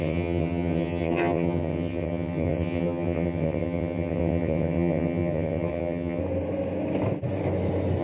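Excavator's diesel engine running steadily under load as it digs rock. About a second in, the bucket gives one sharp, loud scrape against the rock.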